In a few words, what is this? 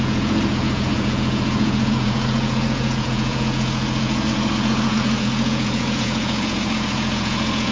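car engine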